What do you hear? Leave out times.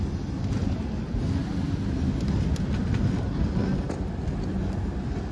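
Hong Kong double-decker tram running along its street rails: a steady low rumble with a humming tone that fades in and out, and scattered sharp clicks from the wheels on the track.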